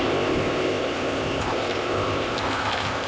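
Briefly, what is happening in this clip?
Steady rumble of riding an e-bike on city asphalt: wind on the microphone and tyre noise.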